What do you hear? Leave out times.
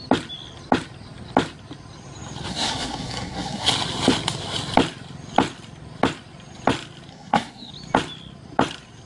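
Rhythmic chopping.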